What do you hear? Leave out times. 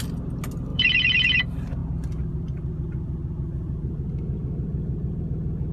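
A 2016 Ram 2500's 6.7 L Cummins inline-six turbodiesel, straight-piped with a 4-inch turbo-back exhaust and its DPF and EGR deleted, starts and settles into a steady, loud idle.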